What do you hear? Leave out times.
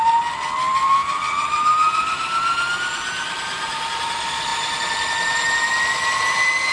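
Electric Align T-Rex 550 RC helicopter, fitted with a 600 boom, spooling up on its pad.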